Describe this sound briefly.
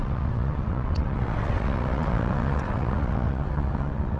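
City road traffic heard from a moving bicycle: a steady low rumble throughout.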